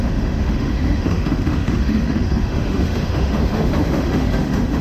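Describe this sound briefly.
Norfolk Southern double-stack intermodal freight train rolling past at close range: container-laden well cars making a steady, loud rumble, with a rapid run of wheel clicks over the rail joints.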